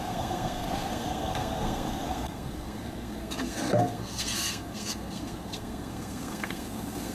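Hibiscus flowers simmering in water in a metal saucepan, a steady low bubbling. About three and a half seconds in, a wooden spoon strikes the pot with one sharp clank and a short ring, followed by a few stirring and scraping strokes.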